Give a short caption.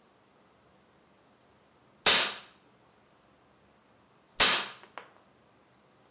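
Umarex Legends M712 CO2 blowback BB pistol fired on semi-auto.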